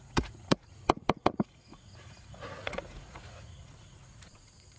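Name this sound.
knife chopping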